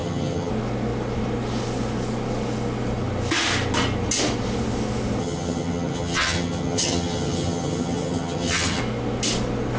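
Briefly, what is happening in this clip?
Green coffee beans being scooped from a burlap sack and tipped into a plastic bucket, rattling in about eight short, irregular bursts over a steady low machine hum.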